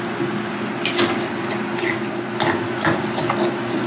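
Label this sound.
knife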